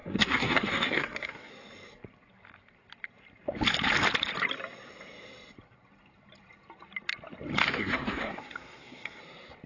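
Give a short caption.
Scuba diver breathing through a regulator underwater.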